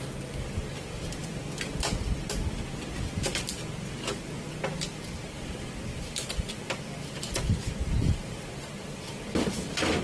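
Scattered small clicks and knocks of objects being handled on a workbench, with two louder knocks close together about nine seconds in, over a faint steady low hum.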